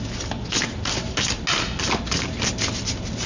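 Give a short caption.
A deck of tarot cards being shuffled by hand.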